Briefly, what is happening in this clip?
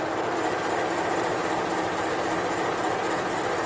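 CC 206 (GE C20EMP) diesel-electric locomotive idling steadily, a constant diesel engine drone with a few steady hum tones.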